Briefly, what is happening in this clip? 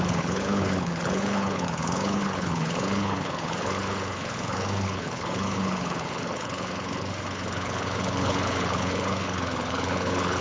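Walk-behind gas lawn mower's small single-cylinder engine running while the mower is pushed through deep snow.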